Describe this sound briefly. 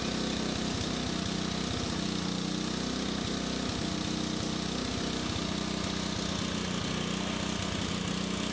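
Small engine of an open-frame portable generator fitted with a Thunderstorm generator, running steadily under the load of a fan heater.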